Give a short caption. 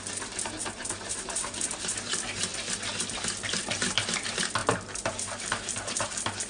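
Hand whisk beating a wet batter of eggs, milk and oil in a large bowl: quick, irregular sloshing strokes with light clicks of the whisk against the bowl, as flour is added a little at a time.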